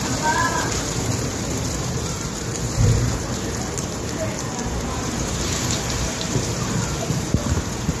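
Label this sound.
frying food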